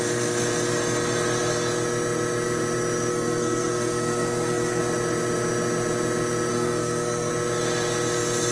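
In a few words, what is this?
lathe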